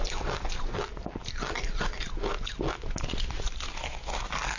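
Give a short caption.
Close-miked crunching and chewing of shaved ice topped with matcha powder: a dense, continuous run of crisp crunches as mouthfuls of ice are bitten and ground between the teeth.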